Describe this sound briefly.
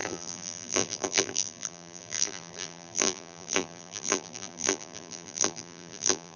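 A chef's knife slicing a cucumber on a plastic cutting board.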